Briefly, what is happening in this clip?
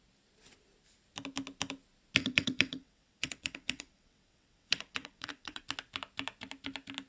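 Typing on a Mode Sonnet 75% custom mechanical keyboard with Gateron Oil King switches, in a foam-filled aluminium and brass case on a silicone base. The keystrokes are fairly quiet and come in quick runs with short pauses between them.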